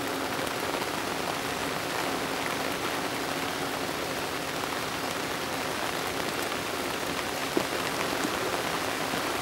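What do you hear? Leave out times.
Steady rain falling on forest foliage, an even hiss with no pauses.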